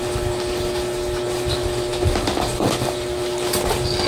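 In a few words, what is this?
plastic wrapper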